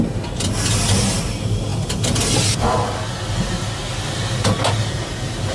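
Steam locomotive rolling slowly at walking pace: a steady low rumble with short hisses, and two sharp metal clacks close together about three-quarters of the way through.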